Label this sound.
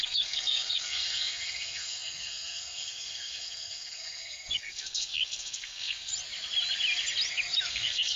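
bird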